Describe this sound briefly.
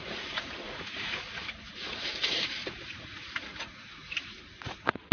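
Rustling and handling noise with scattered sharp knocks and clicks.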